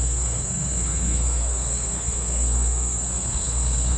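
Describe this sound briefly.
A steady, high-pitched insect chorus of summer crickets or katydids.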